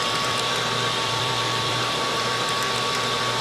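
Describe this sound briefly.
A couple of short knocks.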